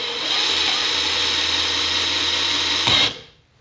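Makita 18-volt cordless hammer drill running in reverse at low trigger speed while the chuck is held by hand, its keyless chuck spinning open with a steady motor whine. It stops with a click about three seconds in.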